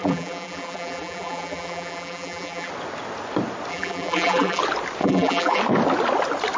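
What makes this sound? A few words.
canoe paddling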